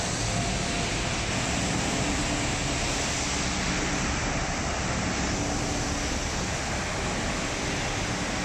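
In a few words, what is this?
water treatment equipment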